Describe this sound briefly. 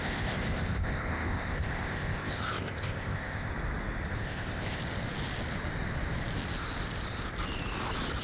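Wind rushing over a Cularis RC glider in flight, picked up by its onboard keychain camera as a loud, steady rush.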